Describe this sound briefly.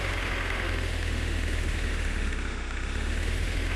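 Engine running steadily, its stacked tones drifting slowly up and down in pitch.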